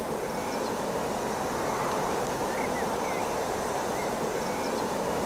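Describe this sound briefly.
Steady outdoor background noise, an even hiss-like rumble, with a few faint, short bird chirps scattered through it.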